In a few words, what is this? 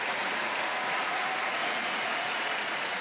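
audience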